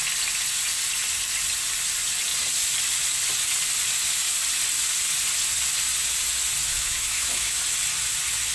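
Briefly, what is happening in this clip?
Diced potatoes frying in oil in a wok.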